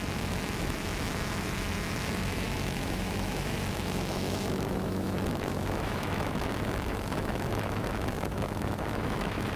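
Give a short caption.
Small multirotor drone's electric motors and propellers running steadily, heard from the camera on the drone itself: a loud buzzing whine whose pitch drifts slightly as it flies.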